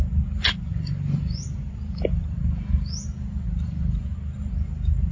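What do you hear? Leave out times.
Two short, rising, high-pitched chirps from a small animal, with a sharp click and a lighter one, over a low steady rumble.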